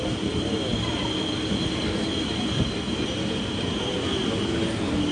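Passenger coach of an Indian Railways express train rolling slowly over the rails as it pulls out of a station, heard from on board: a steady rumble of the wheels with a thin high whine held over it.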